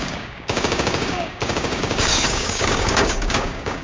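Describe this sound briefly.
Film gunfight sound: several bursts of rapid automatic gunfire.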